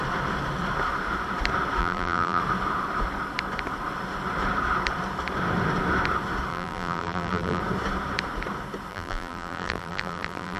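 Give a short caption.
Fanatic Ultra Cat longboard windsurfer sailing: a steady rush of wind and water along the board.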